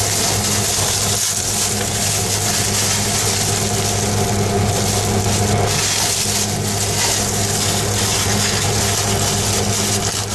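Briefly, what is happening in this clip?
Continuous crinkling and crackling as hands in plastic gloves press and dab resin-wet 1708 biaxial fiberglass cloth into place, working the air out of the layup. A steady low hum runs underneath.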